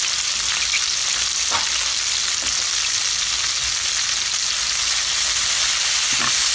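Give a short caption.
Chopped bell peppers and onions sizzling steadily in a hot stainless steel skillet, in the browned drippings left from fried sausage.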